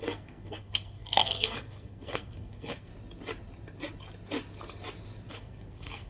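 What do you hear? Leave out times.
Close-up crunching and chewing of food, including bites of raw cucumber: a few loud, crisp crunches among many small chewing clicks.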